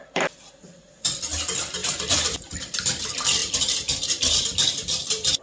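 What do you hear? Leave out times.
Wire whisk beating liquid in a glass mixing bowl.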